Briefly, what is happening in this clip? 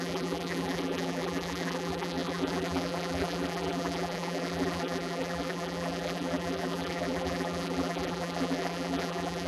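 Ercoupe's piston engine and propeller running in flight, heard loud inside the cockpit together with rushing wind noise.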